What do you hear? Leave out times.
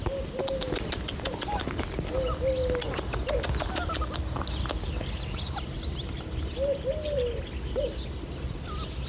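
Small birds chirping faintly, with a few short low calls that come in twos and threes, and scattered sharp clicks.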